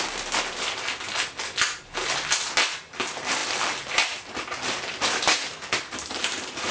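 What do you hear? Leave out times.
Grey plastic mailing bag crinkling and crackling as it is handled and pulled open, a dense, unbroken run of rapid crackles.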